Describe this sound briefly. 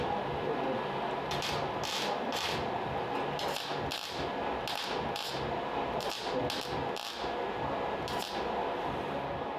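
Short, irregular bursts of MIG welding crackle as a sheet-steel floor panel is tack-welded in place, with sharp clicks and knocks between them over a steady hum.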